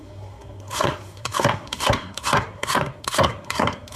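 Kitchen knife slicing a shallot on a wooden cutting board: after about a second of quiet, a quick, uneven run of about ten chops as the blade cuts through and hits the board.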